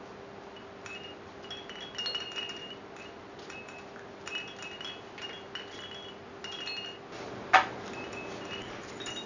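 Small chimes in a baby swing's hanging toys tinkling in irregular clusters of short, high notes as the baby bats at and pulls the toys, with one sharp click about seven and a half seconds in.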